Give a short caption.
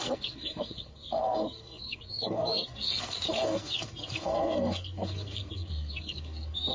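A broody hen clucking in short, repeated calls while a crowd of young chicks peep continuously in high, quick chirps around her.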